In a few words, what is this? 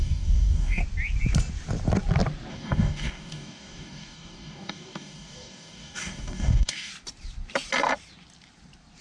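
food handling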